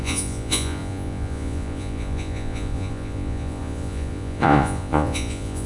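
Hands mixing flour into a wet sugar-syrup and ghee dough in a steel plate, with light clicks on the metal and one sharp knock about four seconds in, followed by two lighter knocks.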